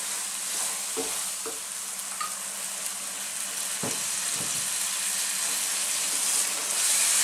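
Lentils, diced carrots and berbere sizzling in a frying pan while a wooden spoon stirs and scrapes through them, with a few short knocks of the spoon against the pan. The sizzle grows a little louder near the end.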